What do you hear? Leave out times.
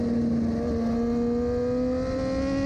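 Motorcycle engine running at speed, its note sinking slowly and climbing again several times as the rider rolls off and opens the throttle, with a few sudden steps in pitch at gear changes. Heavy wind rumble on the microphone runs underneath.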